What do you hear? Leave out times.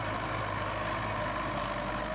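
Belarus MTZ-82 tractor's four-cylinder diesel engine running steadily while ploughing.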